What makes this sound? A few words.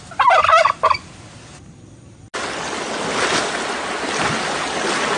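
fowl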